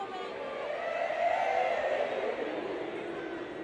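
Large concert audience vocalizing together as a voice warm-up, many voices blended into one wavering, sustained sound that swells about one and a half seconds in and then fades.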